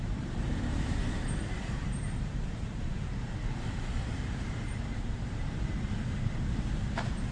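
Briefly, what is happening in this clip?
Road traffic: cars driving past close by over a steady low rumble.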